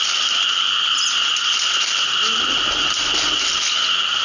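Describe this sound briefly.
Steady chorus of calling animals, an unbroken high drone held at two pitches, with scattered clicks and knocks over it.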